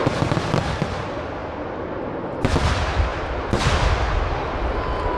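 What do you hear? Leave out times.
Starmine fireworks display.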